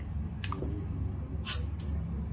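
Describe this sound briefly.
Graphite pencil scratching on paper in a series of short strokes as a line is drawn, over a low steady hum.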